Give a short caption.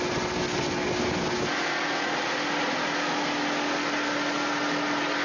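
Mercury outboard motor running at speed, a steady droning hum under a loud rush of wind and water. The engine's pitch jumps abruptly a few times.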